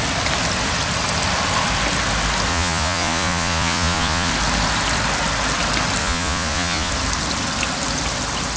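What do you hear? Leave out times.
Hot oil bubbling and sizzling in a stainless steel pot while food deep-fries: a steady hiss with small crackling pops.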